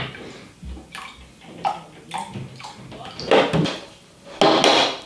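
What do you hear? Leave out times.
Milk pouring from a plastic jug into a glass measuring jug, in uneven glugs and splashes.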